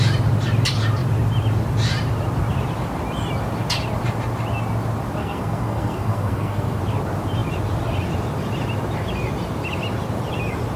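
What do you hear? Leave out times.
Jays calling.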